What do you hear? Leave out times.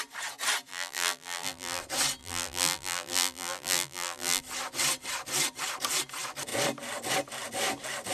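Large coarse-toothed folding saw crosscutting a log by hand in steady, rapid back-and-forth strokes.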